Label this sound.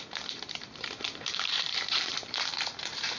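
foil pouch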